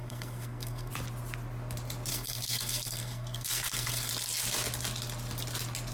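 A foil trading-card pack being torn open and its wrapper crinkled: irregular crackling bursts from about two and a half seconds in, loudest around four seconds, dying away about five seconds in.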